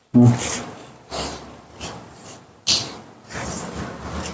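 Handling noise: a series of short rustles, scuffs and rubs, about half a dozen over a few seconds, with the loudest just after the start.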